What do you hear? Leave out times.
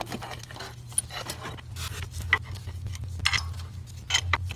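Scattered light metal clinks and taps as a torque converter's metal backplate and roller chain are handled and fitted onto a small engine's crankshaft, over a steady low hum.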